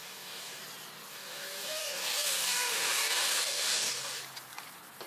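JJRC Super Swift mini quadcopter's motors and propellers buzzing with a high, wavering whine. The whine grows louder about two seconds in, peaks past the middle and fades again as the drone flies past.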